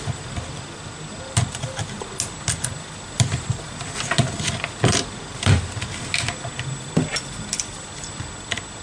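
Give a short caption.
Small metal repair tools clicking and tapping against an opened iPhone 7's parts during disassembly: scattered sharp ticks.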